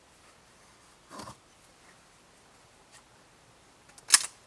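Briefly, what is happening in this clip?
A knife blade shaving thin curls off a wooden stick to make a feather stick: a run of short scraping strokes, with a few knocks of wood.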